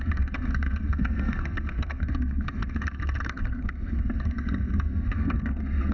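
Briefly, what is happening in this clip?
Bike-mounted camera's sound on a fatbike descending a rough rocky trail: a steady rumble of wind buffeting and vibration, with constant rattling clicks as the bike and mount jolt over stones and roots.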